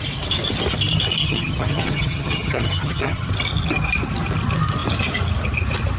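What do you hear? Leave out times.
Goats feeding on a pile of fresh-cut Napier grass: faint rustling of the leafy stalks and chewing, with scattered crisp snaps and clicks.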